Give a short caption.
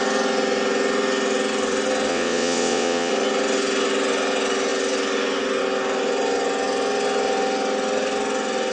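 Steady drone of an engine running at a distance, with a higher tone that fades in and out a few times, over tape hiss, heard through a television's speaker.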